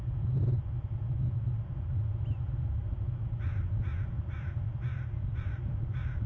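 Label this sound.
crow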